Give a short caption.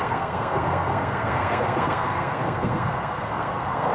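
Running sound inside a Keikyu New 1000 series electric train, motor car DeHa 1204 with a Mitsubishi SiC-VVVF inverter, on the move: a steady rumble of wheels on rail.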